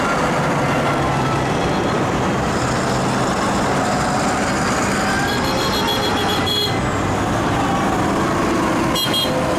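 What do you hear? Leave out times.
A procession of diesel tractors driving past one after another, engines running steadily with tyre noise on the wet road.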